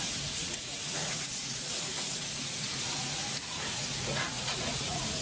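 Kobe beef steaks sizzling on a hot teppanyaki steel griddle: a steady, high hiss of fat and juices frying around the meat.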